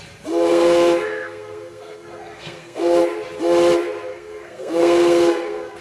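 Steam whistle of the Heisler No. 6 geared steam locomotive blowing four blasts: a long one, two short ones close together, then another long one. Each blast sounds several notes at once, with a hiss of steam around it.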